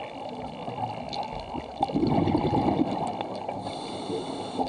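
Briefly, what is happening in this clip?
Scuba diver breathing through a regulator underwater.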